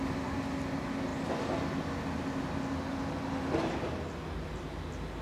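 Steady engine drone with a low hum, with a brief knock about three and a half seconds in, after which the note shifts.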